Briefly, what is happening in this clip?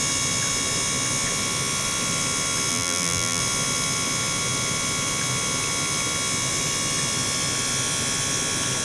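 Small gear pump running steadily, circulating water through a stainless steel bowl, with a constant hiss and several high-pitched whining tones over a low hum.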